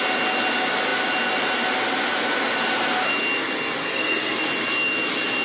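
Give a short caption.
Handkerchief pocket tissue production line machinery running: a loud, steady mechanical noise with a constant high whine.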